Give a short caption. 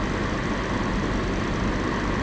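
Steady engine and tyre noise of a car driving at road speed, heard from inside the cabin.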